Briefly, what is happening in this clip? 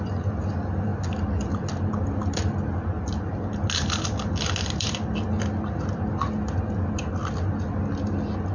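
Close-up eating sounds: bites and crunching of crispy fried dried fish in a few short bursts, with scattered small clicks, over a steady low hum.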